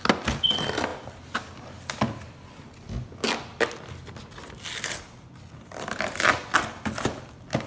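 Cardboard toy packaging being peeled open and handled by hand: irregular clicks, knocks and rustling as the box's flaps are pulled back.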